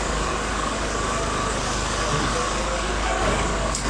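Steady rumble of road traffic passing over a concrete overpass, heard from beneath it, with faint voices in the background and a brief click near the end.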